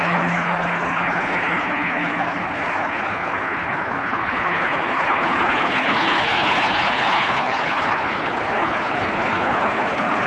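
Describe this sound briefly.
Steady highway traffic noise of tyres and passing trucks.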